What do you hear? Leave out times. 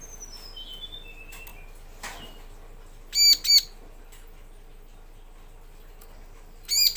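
Bar-winged prinia (ciblek) calling in four loud bursts of two to four sharp, ringing notes, with a few faint falling chirps before the first.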